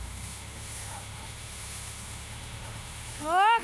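Truck engine idling: a steady low rumble. Faint distant voices are heard early on, and a voice speaking in Thai starts near the end.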